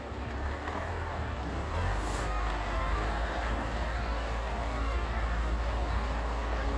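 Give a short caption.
Scania T143 truck's 14-litre V8 diesel idling steadily.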